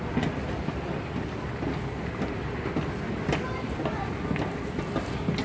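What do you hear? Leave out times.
Moving walkway running with a steady low rumble and a few scattered light clicks, under the murmur of voices in a busy airport terminal.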